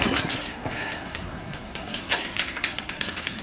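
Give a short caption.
Plastic snack wrapper crinkling as it is handled, a run of irregular small crackles.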